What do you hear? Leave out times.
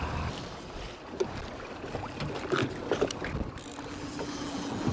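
Boat motor humming steadily under wind on open water.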